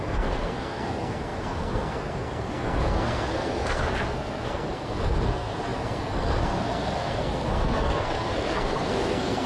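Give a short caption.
River water rushing over rocks in shallow rapids, a steady rush, with irregular low rumbles of wind buffeting the microphone.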